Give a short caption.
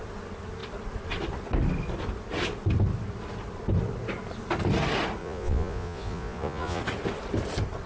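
Honey bees buzzing around an open hive, a steady low hum, with scattered knocks and a couple of longer scraping noises over it.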